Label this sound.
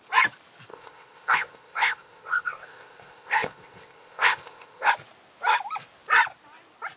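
dog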